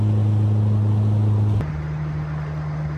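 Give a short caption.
Mercury outboard motor running at a steady cruising speed, a loud, even hum.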